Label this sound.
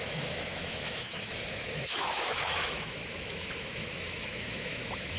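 cast net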